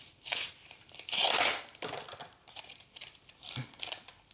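Paper-and-plastic packaging of a Pokémon trading-card blister pack torn open by hand: a series of short rips and crinkles, the loudest and longest about one and a half seconds in.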